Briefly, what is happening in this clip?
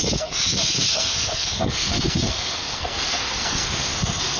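Miniature steam locomotive modelled on a Great Central Railway engine moving off slowly, steam hissing from its cylinder drain cocks.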